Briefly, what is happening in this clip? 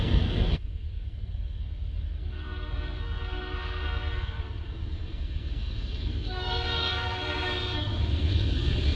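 Diesel freight locomotive horn sounding for a grade crossing, a long, a short and a long blast, over the rumble of a train.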